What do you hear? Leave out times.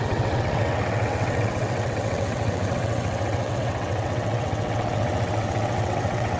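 Engine-driven paddy thresher running steadily: a small engine's constant hum with the threshing drum's whirring and rattling as rice stalks are fed in.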